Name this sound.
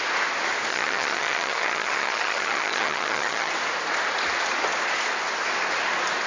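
audience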